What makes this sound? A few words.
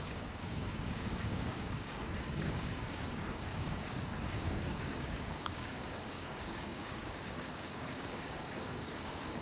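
cicadas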